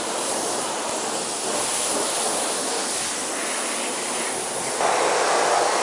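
High-pressure washer jet spraying water onto a car body, rinsing off the alkaline pre-wash foam: a steady hiss of spray on the panels. It turns fuller about two thirds of the way in, as the jet moves up onto the windows and roof.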